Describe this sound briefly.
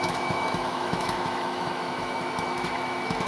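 Popcorn maker running with a steady motor hum while kernels pop in many sharp cracks.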